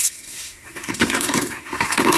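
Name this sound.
hose clamp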